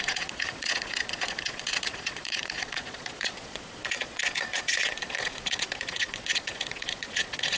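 Hand screwdriver turning a small screw into a floppy drive's case: a fast run of small clicks and scrapes, sped up.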